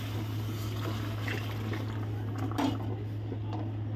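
Milk being poured into a steel pot of roasted ground rice and stirred in with a spatula: soft liquid splashing and stirring, with one sharp knock on the pot about three seconds in.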